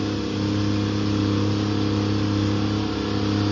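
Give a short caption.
Timberjack 230 skidder's two-stroke Detroit Diesel engine running, heard from inside the open cab as it drives.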